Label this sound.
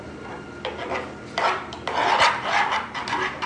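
spoon stirring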